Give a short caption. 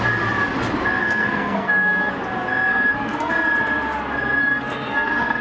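XIAJIN XJ976H block-handler wheel loader backing up.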